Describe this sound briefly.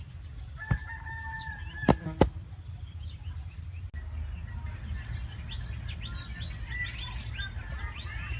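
Outdoor ambience.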